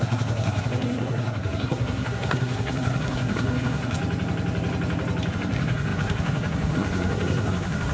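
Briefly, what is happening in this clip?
A small engine idling steadily, with a fast, even pulse, under a few metal clicks of a spatula against a wok.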